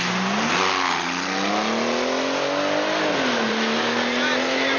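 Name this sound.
car engine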